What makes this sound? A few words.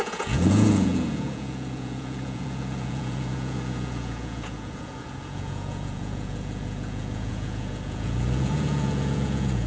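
car engine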